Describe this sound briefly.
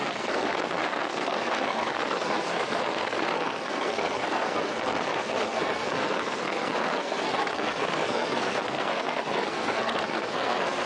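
Regional train running through a tunnel, heard at an open window: a steady rush of wheel and air noise, with wind buffeting the microphone.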